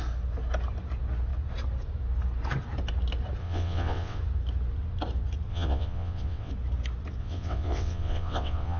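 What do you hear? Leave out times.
Plastic wiring-harness connectors and wires being handled and unplugged in an engine bay.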